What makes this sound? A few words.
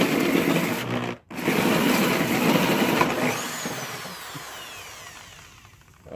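hole saw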